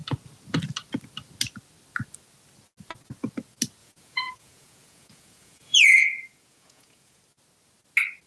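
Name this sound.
parrot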